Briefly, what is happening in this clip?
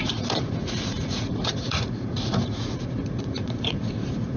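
Scattered light clicks and rustles of hands handling small objects on a paper-covered table, among them a super glue tube and a glued skate lace.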